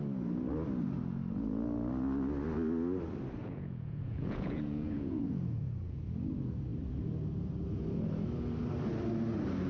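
Dirt bike engine heard from on board, revving up and down with the throttle. Its pitch rises and falls several times, drops off about three seconds in, then settles into a steadier, lower note.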